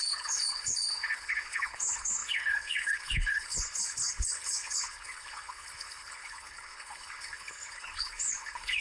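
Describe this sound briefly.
Birds chirping and trilling in short phrases over a steady rush of trickling water.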